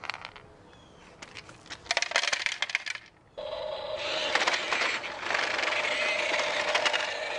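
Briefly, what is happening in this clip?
Pebbles clattering as they are scooped and dropped with a plastic toy shovel.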